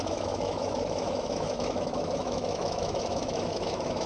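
The boat's motors idling steadily while it waits to leave the lock.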